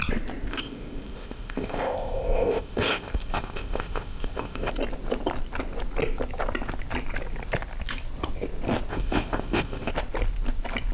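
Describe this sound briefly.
Close-miked eating of bunmoja, thick chewy glass noodles in spicy broth.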